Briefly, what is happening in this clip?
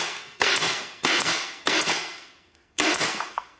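Pneumatic air stapler firing T-50 9/16-inch staples through carpet into plywood.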